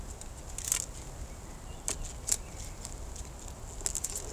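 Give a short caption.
Arrows being slid into a leather back quiver: scattered short clicks, rattles and rustles of shafts and leather.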